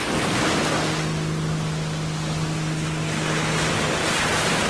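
Waves washing onto the beach, swelling twice, over the steady drone of a longtail boat's engine running.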